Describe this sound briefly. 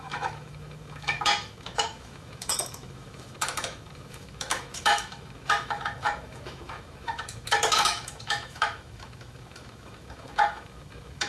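Hand ratchet clicking in short irregular spurts, with light metallic clinks of the socket and tools, as the bolts of a countershaft sprocket cover are run in and snugged down.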